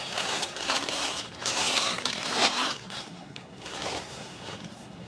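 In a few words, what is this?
clothing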